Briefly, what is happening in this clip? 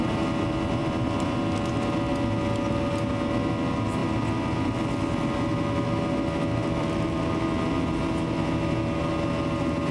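Boeing 737-800's CFM56-7B turbofan engines heard from inside the cabin during the climb after take-off: a loud, steady drone with several steady whining tones laid over it.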